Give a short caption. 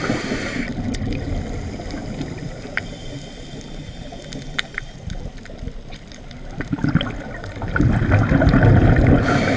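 A diver's Scubapro MK25/S600 scuba regulator heard underwater through four breaths. Each breath is a hiss of air drawn through the regulator and a gurgling rush of exhaled bubbles. Faint scattered clicks fall between the breaths.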